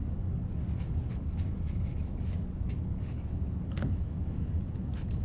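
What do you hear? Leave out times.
Baseball trading cards being flipped through and slid across one another by hand: a run of light clicks and rustles.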